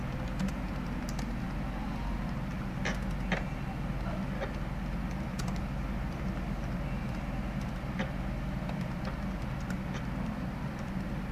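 Computer keyboard keys clicking now and then during typing, over a steady low background hum.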